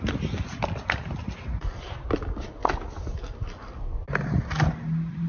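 BMX bike on concrete skatepark ramps: a run of scattered clicks and knocks from the tyres and frame. A low steady hum joins about four seconds in.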